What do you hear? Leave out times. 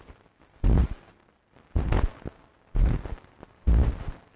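Experimental film soundtrack.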